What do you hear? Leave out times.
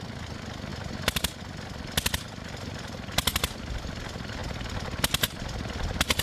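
Seven-cylinder Gnome rotary aero engine turning a propeller on a test stand.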